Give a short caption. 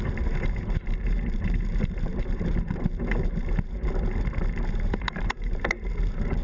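Steady wind rush and rumble on a bike-mounted camera's microphone as a mountain bike rolls over a gravel and dirt trail, with scattered sharp knocks and rattles from bumps in the track.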